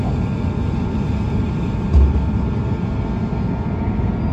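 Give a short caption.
Electric suburban train running along the line, heard from inside the carriage: a steady rumble of wheels on the track.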